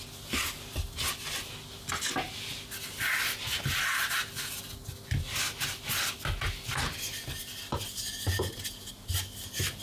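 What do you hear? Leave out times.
A wooden rolling pin rolling out bao dough on a floured wooden board: faint rubbing and a series of soft knocks as the pin goes back and forth and taps the board.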